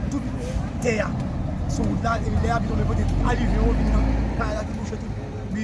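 A man speaking, over a low engine rumble that grows louder in the middle.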